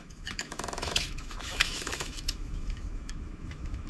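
A quick run of small rapid clicks, then a short rustling scrape and a few scattered ticks, from something being handled close by.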